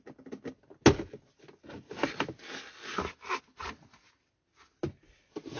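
Plastic centre-console trim around a Mazda MX-5 NC's handbrake boot being pulled up by hand. A sharp snap comes about a second in as it comes loose, then plastic scrapes and rattles, with a couple more clicks near the end.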